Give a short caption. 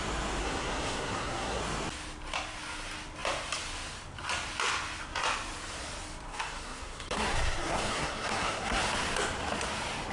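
Reusable pet-hair roller worked back and forth over a fabric sofa, making runs of quick clicking, rasping strokes.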